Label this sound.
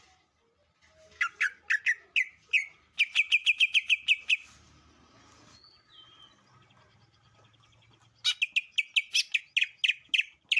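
leafbird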